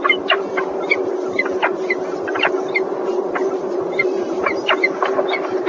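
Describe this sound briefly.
Peregrine falcons calling at the nest box as the male comes in beside the female.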